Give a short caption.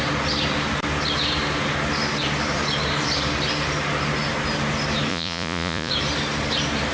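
Small birds chirping, with short high chirps coming irregularly throughout, over a steady low hum.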